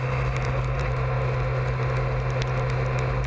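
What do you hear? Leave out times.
Honda ST1100 Pan European's V4 engine running steadily as the motorcycle travels at road speed, with wind buffeting the camera's microphone.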